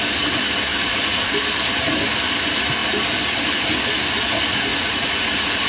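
Bathroom sink tap running cold water down the drain pipe: a steady rushing hiss with no change in level.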